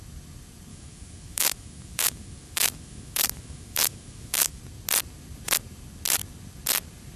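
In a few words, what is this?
tape static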